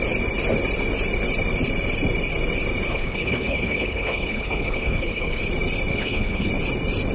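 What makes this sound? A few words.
cricket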